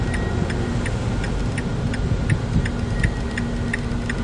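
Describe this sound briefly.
Inside a moving car: a steady road and engine rumble.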